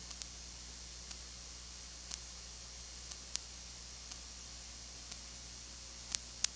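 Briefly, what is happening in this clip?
Steady tape hiss and low electrical hum with scattered sharp clicks and pops at irregular intervals: the noise floor of an old videotape transfer, with no game sound audible.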